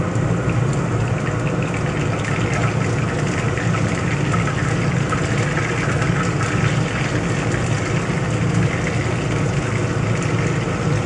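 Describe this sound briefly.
Flour-battered chicken pieces sizzling and crackling in hot oil in a frying pan as more pieces are dropped in, over the steady hum of a kitchen range-hood extractor fan.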